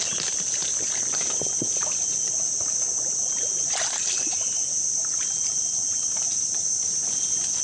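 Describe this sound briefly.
Steady, high-pitched insect chorus, with a few sharp knocks and splashes of someone wading through shallow water.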